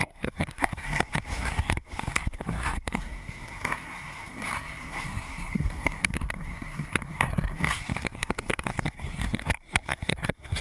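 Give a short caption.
Motocross bike engines running, heard through a GoPro mounted on the bike, with irregular crackling and knocks throughout.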